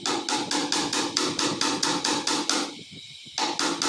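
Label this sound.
hammer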